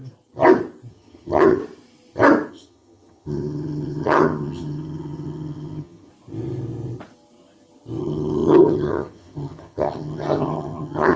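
Dogue de Bordeaux play-barking and growling: four deep barks about a second apart, then long, low, bear-like growls broken by a few more barks.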